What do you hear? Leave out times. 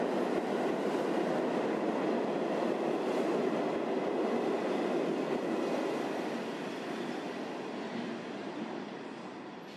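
R46 subway train pulling out of the station and running past: a short rising motor whine as it starts.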